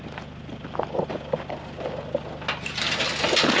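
Galvanised steel field gate being pulled shut by hand: a few light knocks and clinks, then a louder rough noise in the last second or so.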